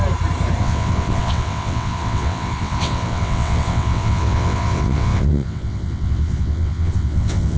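Side-by-side UTV engine running steadily at low revs, a continuous low pulsing, as the buggy pulls a rope over a branch to hoist a heavy wild boar.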